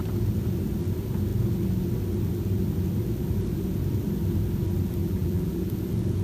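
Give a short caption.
Steady low rumble.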